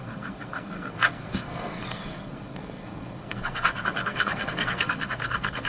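A coin scratching the silver coating off a paper scratch-off lottery ticket: a couple of light ticks, then from about halfway in a quick run of rapid back-and-forth scraping strokes.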